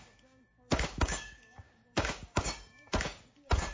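Rapid pistol fire from a Staccato 2011-style pistol, about eight shots often in quick pairs, with steel targets ringing after hits.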